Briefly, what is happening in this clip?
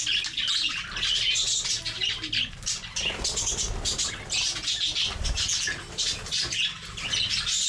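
A flock of budgerigars chattering as they feed close by: a dense, unbroken run of quick chirps, warbles and clicks.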